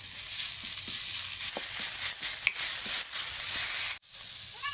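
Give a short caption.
Onion and garlic sizzling in hot oil in a metal kadai while being stirred with a wooden spatula; the sizzle swells loud in three long stretches as the pan is worked. A goat bleats a few times in the background.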